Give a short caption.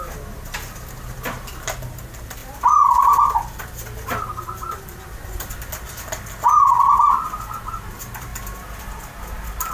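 Zebra dove (perkutut) singing its rolling coo.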